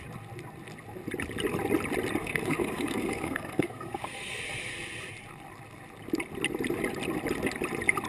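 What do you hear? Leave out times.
Scuba diver breathing through a regulator underwater: a short hiss on each inhale.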